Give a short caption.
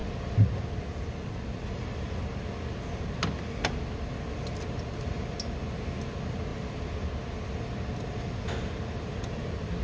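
Steady workshop background hum, with a few sharp clicks scattered through it.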